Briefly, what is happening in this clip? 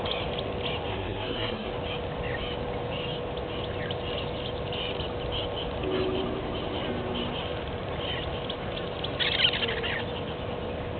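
Outdoor bush ambience: a steady background hiss with many short, high bird chirps.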